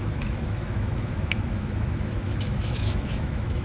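Carving knife paring thin shavings off the corners of a small wooden stick, a few short, faint scraping cuts, over a steady low hum. The cuts are taking the corners of a square taper down to an octagon.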